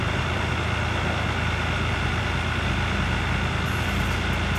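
Ferrari 550 Maranello's V12 engine idling steadily while the car stands still.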